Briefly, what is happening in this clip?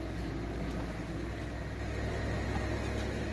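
Engine of a wheeled scrap-handling grab crane running steadily while it lifts a wrecked car body, with a few sharp clanks from the car in the grab.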